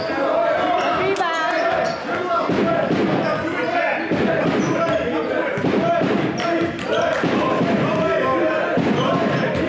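Basketball being dribbled on a hardwood gym floor, a run of sharp bounces echoing in the large gym, under the steady chatter and shouts of players and spectators.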